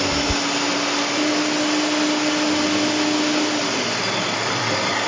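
Countertop food processor running at full speed, blending pumpkin pie filling (mashed pumpkin, cream, eggs and spices): a loud, even whir over a steady motor hum, slowing and stopping near the end.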